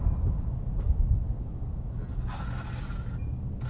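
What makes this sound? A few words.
trowel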